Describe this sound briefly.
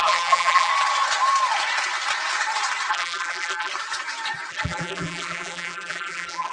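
Audience applauding, with a few voices over the clapping; the applause slowly tapers off.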